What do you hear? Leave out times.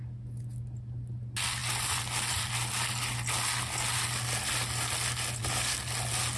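Chopsticks clicking now and then against a stainless steel bowl as hijiki seaweed is tossed.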